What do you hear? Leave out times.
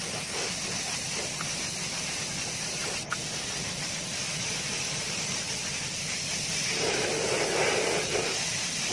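Gravity-feed paint spray gun hissing steadily with compressed air as it sprays paint, the hiss swelling at moments as the spray changes.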